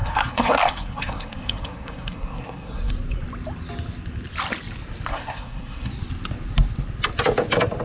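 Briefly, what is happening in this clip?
Water splashing and sloshing as a hooked walking catfish (magur) thrashes at the surface on a hand line, in two bursts.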